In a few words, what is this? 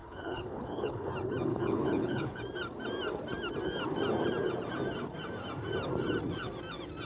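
goose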